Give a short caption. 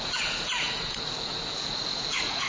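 A bird calling over and over.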